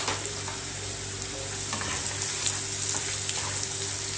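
Sliced onions and dried red chillies sizzling steadily in hot oil in a non-stick frying pan, with a few light scrapes as a spatula stirs them.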